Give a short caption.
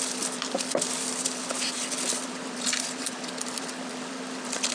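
Tissue paper being handled and folded around stickers: soft, intermittent rustling and crinkling.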